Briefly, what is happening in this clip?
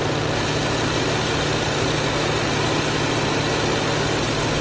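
A Lexus LS 430's 4.3-litre V8 idling steadily and smoothly, heard from just above the open engine bay.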